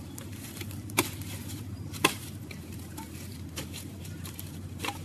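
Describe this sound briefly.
Small fire of dry leaves and twigs crackling.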